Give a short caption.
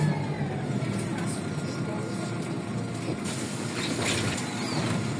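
MAZ-103 city bus heard from inside the passenger cabin while driving.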